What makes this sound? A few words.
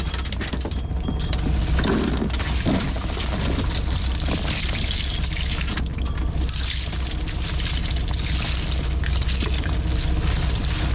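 shells falling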